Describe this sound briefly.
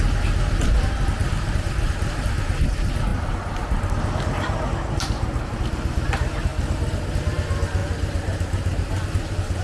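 Outdoor ambience with a steady low vehicle rumble and a few sharp clicks.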